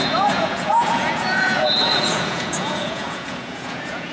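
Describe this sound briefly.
Busy wrestling-tournament hall.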